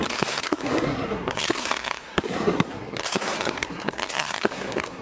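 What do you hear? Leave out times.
Pyrofactory "Champagne" firework battery firing.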